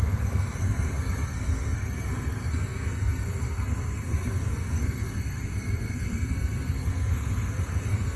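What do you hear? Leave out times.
Trane XL80 gas furnace firing with its burners lit and the flame detected: a steady low rumble of combustion and the draft inducer fan.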